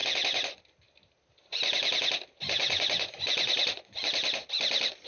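Airsoft rifle firing full-auto bursts of rapid clicking shots: one burst, a pause of about a second, then six short bursts in quick succession.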